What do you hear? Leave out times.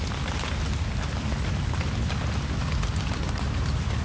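Close crackling and rustling of dry leaf litter and gloved hands as a mushroom is picked and trimmed with a knife. Many small irregular clicks over a steady hiss.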